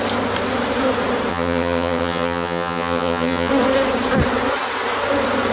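Steady hum of many honeybees swarming over a brood frame lifted from an open hive, a calm, gentle colony. One brief louder buzz stands out about four seconds in.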